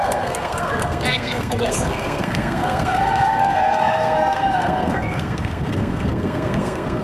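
A voice over a loudspeaker system, words not clear, with crowd murmur and a steady low rumble underneath.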